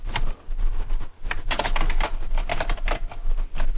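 Typing on a computer keyboard: quick, irregular runs of key clicks, busiest in the second half.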